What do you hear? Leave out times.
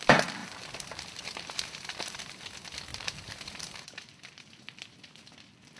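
Fire burning in a wooden allotment garden house.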